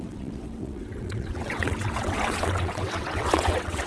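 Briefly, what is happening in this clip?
Wind rumbling on the microphone.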